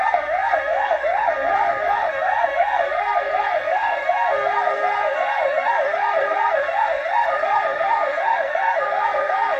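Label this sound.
siren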